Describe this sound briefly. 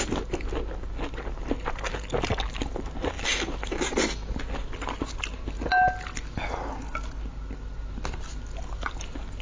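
Close-miked eating sounds: chewing and smacking mouth noises with irregular small clicks.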